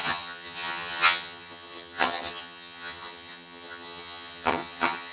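A handful of short, separate knocks and taps, about five in all, with two close together near the end.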